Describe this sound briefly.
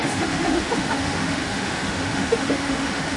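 Steady rushing of tap water running into a bathtub as it fills for a bath.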